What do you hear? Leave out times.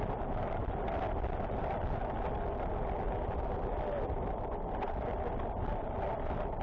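Wind rushing over the camera microphone and a GT Avalanche mountain bike's tyres running fast on tarmac, a loud steady rush with faint knocks from the road.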